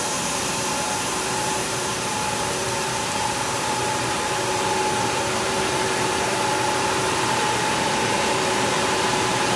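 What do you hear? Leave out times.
Steady running noise of an instant noodle production line.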